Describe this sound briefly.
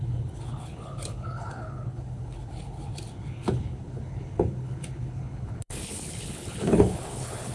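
A cleaver working the skin off a raw fish fillet on a plastic cutting board, with a few sharp taps.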